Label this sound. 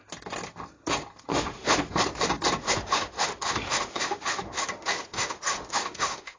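ratchet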